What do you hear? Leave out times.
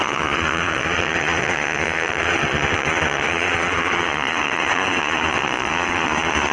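Railway track ballast cleaning machine working: its engines, excavating chain and spoil conveyor make a steady, dense mechanical noise while dirt and stones are thrown off the side.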